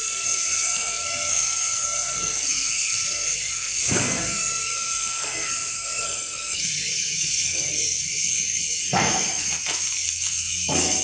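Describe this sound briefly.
Automatic TIG welding arc hissing steadily.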